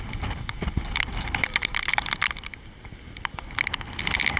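Footsteps crunching on wet gravel: two bursts of sharp crunches, about a second in and again near the end.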